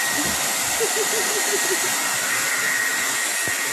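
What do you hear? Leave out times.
Handheld hair dryer running steadily: a constant rushing blow of air with a thin, steady high whine over it.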